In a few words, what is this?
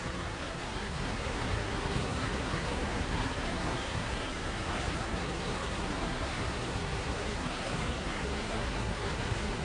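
waterfall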